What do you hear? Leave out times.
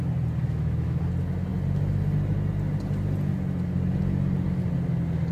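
A 4x4's engine running under load, heard from inside the cabin as it climbs a steep dirt trail.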